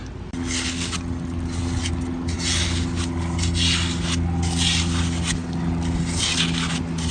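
Hands scraping and digging in wet sand and mud, in short repeated rasps. A steady low engine hum sets in about half a second in and runs under it.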